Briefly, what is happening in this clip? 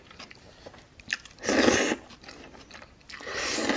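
Close-miked eating of thick, chewy jjolmyeon noodles.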